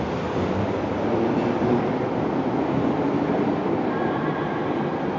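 London Underground Bakerloo line 1972-stock tube train pulling out of a station platform: a steady rumble of wheels and running gear, with whining tones that come and go as it gathers speed.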